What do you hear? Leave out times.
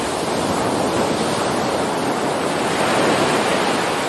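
Small waves washing up on a sandy beach.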